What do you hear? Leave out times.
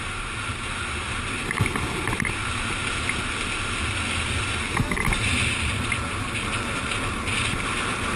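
Downhill skateboard ridden fast: steady wind rushing over the microphone with the rolling hum of the wheels on asphalt and scattered short clicks and scrapes.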